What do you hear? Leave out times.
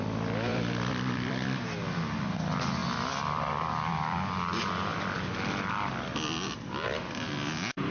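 Motocross dirt bike engines revving hard and dropping off again and again as the bikes climb and jump the track, heard from trackside. The pitch rises and falls with each throttle blip, with a few sudden breaks where the sound jumps to another bike.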